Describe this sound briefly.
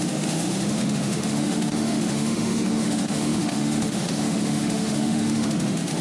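Rolls-Royce Kestrel supercharged V-12 aero engine running steadily on a test stand through its short open exhaust stubs, loud, with small shifts in pitch.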